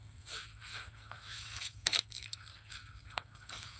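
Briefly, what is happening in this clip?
Irregular rustling and crunching of dry cotton plants and fallen leaves as someone moves through a cotton field.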